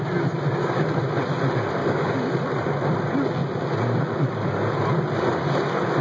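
Heavy thunderstorm rain falling on a car's roof and windshield, heard from inside the car: a loud, steady, dense hiss with no letup.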